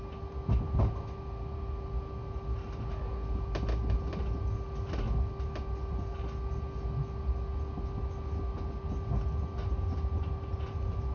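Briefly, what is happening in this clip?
Heathrow ULTra pod, a small battery-electric rubber-tyred personal rapid transit car, running along its concrete guideway, heard from inside the cabin. A steady whine sits over a low rumble that swells and eases, with occasional knocks and rattles.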